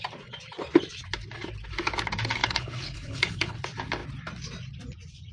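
Toothbrush bristles scrubbing and scratching caked grime from the plastic vent slots of a juicer-blender motor base, a fast, irregular run of small scratchy clicks that is busiest in the middle.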